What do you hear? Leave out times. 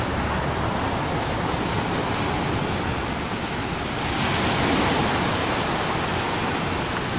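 Ocean surf: small waves breaking and washing up a sandy beach in a steady wash that swells several times as sets come in.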